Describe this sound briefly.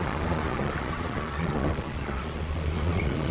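Freight train of coal hopper cars rolling across a steel truss railroad bridge: a steady loud rumble with faint, regular clicks of wheels over the rail joints.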